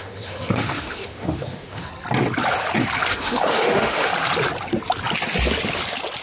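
Water splashing as a person wades beside a wooden boat and climbs aboard, with several sharp knocks and one deep thump about five seconds in.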